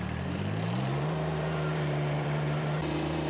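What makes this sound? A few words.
engine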